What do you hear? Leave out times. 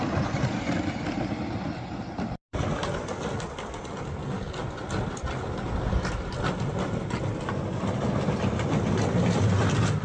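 Power Wheels Jeep ride-on toy running on a 20-volt battery: its electric drive motors and plastic gearboxes whir as the hard plastic wheels roll and rattle over grass and pavement.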